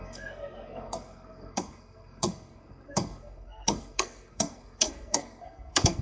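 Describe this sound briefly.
Hammers striking nails into wooden concrete formwork.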